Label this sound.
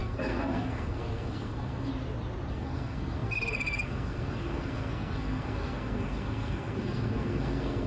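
canary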